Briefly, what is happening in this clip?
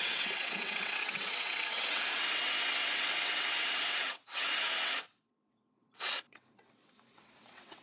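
Power drill boring out a broken exhaust manifold stud.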